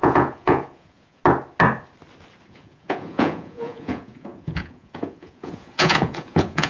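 Knocks and thuds on a wooden panelled door: three sharp knocks at the start, two more about a second in, scattered light clicks, then a quick run of knocks from about five and a half seconds in.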